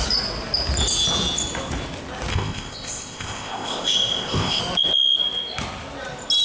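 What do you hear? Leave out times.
A basketball being dribbled and bouncing on a hardwood gym floor during a game, with repeated knocks. Players and onlookers call out, and the sound echoes around the large hall.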